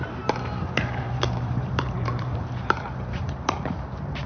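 Pickleball rally: paddles hitting a plastic pickleball in a string of sharp knocks, irregularly spaced, roughly one every half second to a second.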